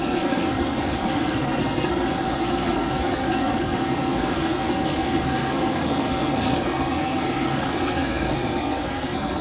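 Toilet paper roll band saw cutting machine running steadily, a continuous mechanical hum with a thin steady whine that fades out about eight and a half seconds in.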